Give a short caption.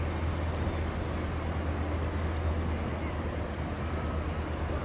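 Steady low drone of a passing workboat's diesel engines over wind and water wash, fading as the vessel moves away.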